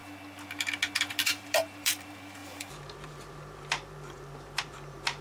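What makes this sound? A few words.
RC car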